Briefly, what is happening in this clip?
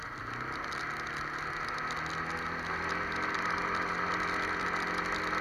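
Kymco MXU 300 quad's single-cylinder four-stroke engine running at changing speed.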